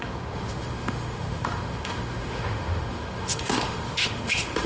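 A handful of sharp knocks and taps over a low steady background, the loudest about three and a half seconds in, followed by a few more in quick succession near the end.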